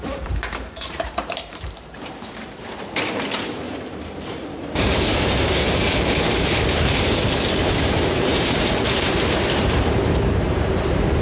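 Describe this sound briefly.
Clicks and rustling as a fabric laundry bag with a fastened tag is handled.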